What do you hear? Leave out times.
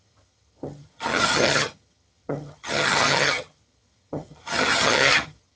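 Small hand plane cutting along the edge of a plywood rudder blade.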